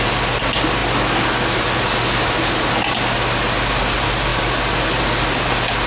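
Computer mouse button clicking as the Android menus are navigated: three quick click pairs (press and release) spread a few seconds apart, with a single click just before the last pair, over a faint steady hum.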